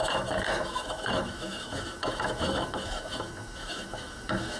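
AR-15 handguard being slid over the barrel and turned down by hand onto the barrel nut: faint rubbing and scraping with scattered light clicks.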